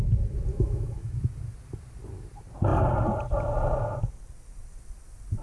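A scuba diver's regulator exhaust: two bursts of exhaled bubbles about three seconds apart, one about two and a half seconds in and one starting near the end. Underneath is a steady low rumble of water moving against the camera housing.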